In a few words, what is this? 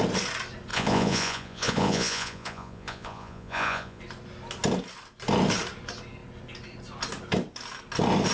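chainsaw starter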